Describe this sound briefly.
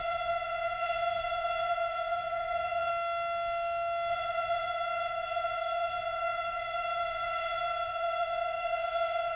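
Erick Electric outdoor warning siren sounding the steady alert signal on test: one loud held pitch with overtones that does not rise or fall, its level swelling and dipping slightly.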